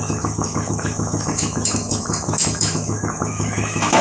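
Thekua deep-frying in a kadai of hot oil and ghee: a soft, steady sizzle of fine crackles, with a few sharper pops and a louder click about four seconds in.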